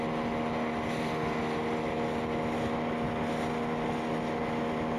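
Outboard motor running at a steady speed, pushing an inflatable boat along, with water splashing and rushing along the hull.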